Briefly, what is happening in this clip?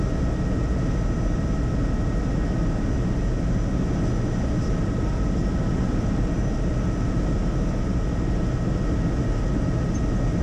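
Helicopter in flight heard from inside the cabin: a loud, steady drone of engine and rotor with a few faint, steady whining tones above it.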